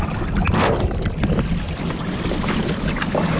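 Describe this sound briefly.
Water rushing and splashing along the hull of a Hobie Adventure Island sail kayak under way, with wind noise on the microphone. Now and then comes a short sharp slap or knock.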